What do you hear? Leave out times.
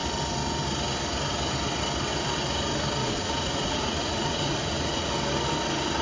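Wood lathe spinning a black walnut vase blank while a turning tool cuts a cove into its base, with the hiss and scrape of shavings coming off.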